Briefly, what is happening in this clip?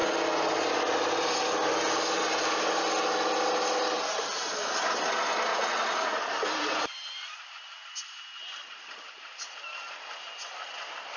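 Tatra 815 6x6 trial truck's diesel engine running hard under load as it climbs through the mud.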